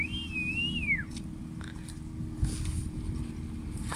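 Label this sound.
whistling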